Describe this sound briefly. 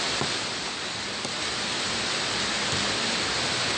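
Heavy rain falling on bare ground: a steady hiss with scattered sharp drop splats, dipping briefly in loudness a few times.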